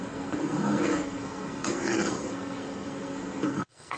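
Steel ladle stirring and scraping foaming butter in a thick-bottomed kadai as it simmers down to ghee, over a steady low hum. The sound drops out abruptly near the end.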